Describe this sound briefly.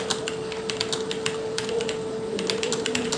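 Fast touch-typing on a TVS computer keyboard: an unbroken, rapid patter of keystrokes at about 55 words a minute, with a steady hum underneath.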